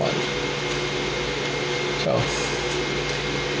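A steady low hum with hiss, holding several constant tones, beneath two brief spoken words.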